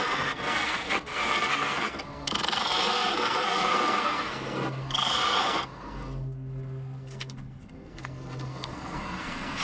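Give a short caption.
Hand-held turning tool cutting a spinning hardwood furniture leg on a wood lathe: a rough scraping hiss, broken by short gaps as the tool comes off the wood.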